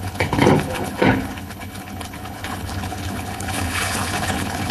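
A few knocks of a utensil against the kadai, the loudest just over a second in, then kadai paneer gravy sizzling in the pan, the sizzle growing louder from about three and a half seconds in.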